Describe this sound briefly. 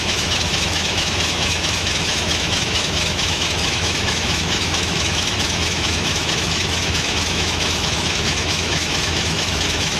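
Screw-making machines running steadily, a continuous fast metallic clatter over a low motor hum.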